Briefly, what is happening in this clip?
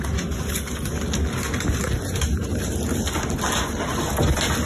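Schnauzer puppies playing, with small claws and paws pattering and clicking on the floor.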